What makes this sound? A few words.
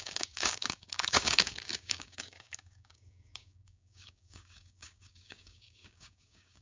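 booster pack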